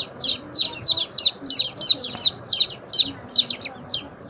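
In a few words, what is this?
chick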